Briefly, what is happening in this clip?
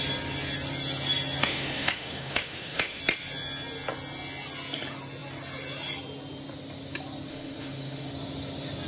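Hammer tapping hardwood parts together as a leg is knocked into a slotted rail.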